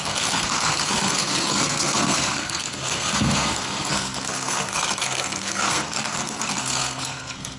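Plastic garment packaging crinkling and rustling as clothing is handled and pulled out of a shipping box, with two sharp knocks, about three and a half and five and a half seconds in.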